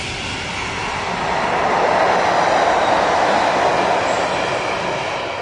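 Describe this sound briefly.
Freight train of sliding-wall wagons rolling past, their wheels running on the rails in a steady rumble.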